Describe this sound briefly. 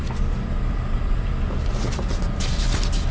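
Pages of a thick softcover book turned by hand: repeated paper rustles and short flicks as each page is lifted and laid over, above a low steady hum.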